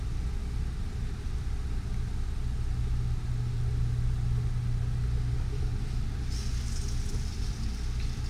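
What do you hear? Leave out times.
Battered chile rellenos frying in a skillet of hot oil, over a steady low hum.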